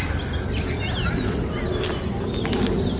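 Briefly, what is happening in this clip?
Birds chirping, with many short rising and falling calls, over a steady low rumble and a few sharp clicks.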